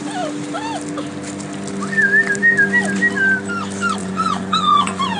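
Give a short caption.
Five-week-old puppies whimpering and squeaking.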